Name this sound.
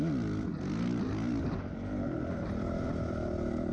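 vehicle engine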